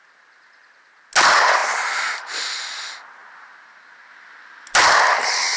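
Two shots from a Smith & Wesson Airweight hammerless .38 Special snub-nose revolver firing 158-grain rounds, about three and a half seconds apart, each with an echo that trails off over a second or so.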